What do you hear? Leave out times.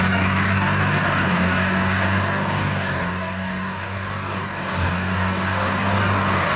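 A John Deere 8410 tractor's six-cylinder diesel runs steadily under load, pulling a New Holland BB9080 big square baler that is working through corn stalks, with the baler's machinery clattering along with the engine.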